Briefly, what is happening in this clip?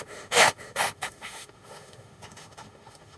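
A person slurping fried instant cup-ramen noodles.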